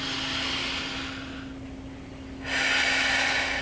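A woman's two long, audible breaths taken as part of a guided breathing exercise: a softer breath lasting about a second and a half, then a louder, airy one starting about a second later.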